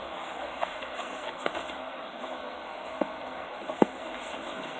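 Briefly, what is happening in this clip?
Handling of a boxed collector's set being put back together.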